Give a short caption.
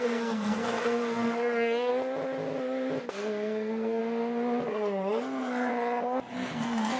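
Peugeot 208 VTi R2 rally car's four-cylinder petrol engine at full throttle, revving up and falling back again and again through gearshifts and braking as the car passes at speed, over several passes.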